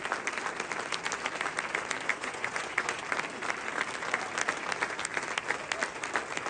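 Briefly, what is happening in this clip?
Audience applauding steadily and at length, with a few voices heard among the clapping.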